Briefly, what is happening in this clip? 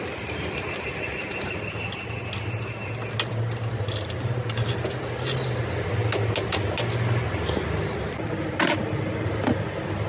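Small metal parts clicking and clinking: chainrings, chainring bolts and a hex key handled and fitted to a bicycle crankset on a workbench. The clicks come irregularly.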